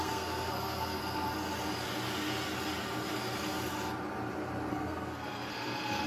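Lathe running with a wooden dowel spinning in its chuck while a hand rubs along it: a steady rubbing hiss over the motor's hum. The rubbing stops about three and a half seconds in and the motor runs on.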